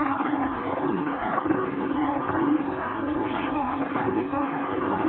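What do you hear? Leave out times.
Spiral dough mixer running empty: its electric motor and drive hum steadily as the spiral hook turns in the bowl.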